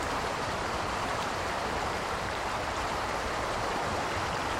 Kerkerbachtal, Hofen, Deutschland - Kerkerbach creek ambience
small river / creek Kerkerbach near village Hofen, water flow from about 5m above, below trees
(Sony PCM D50, Primo EM272)